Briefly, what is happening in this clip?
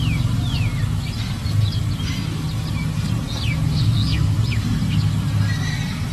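Two dogs play-fighting, with low growling that comes and goes in short spells. Short high falling chirps sound throughout.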